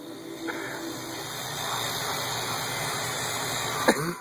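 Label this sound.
electric toothbrush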